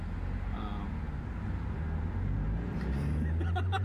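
Car engine and road noise heard from inside the cabin while driving, a steady low hum whose pitch rises and grows louder about three seconds in as the car picks up speed.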